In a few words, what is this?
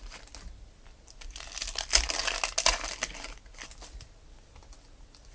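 card pack wrapper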